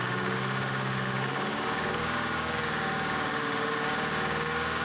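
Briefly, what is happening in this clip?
Detroit Diesel 4-53T two-stroke turbocharged diesel running near idle, its revs swelling up and dropping back several times.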